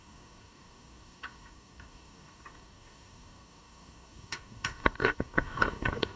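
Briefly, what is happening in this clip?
Metal clicks and clinks of a screwdriver and small lock parts against a mortise lock's faceplate.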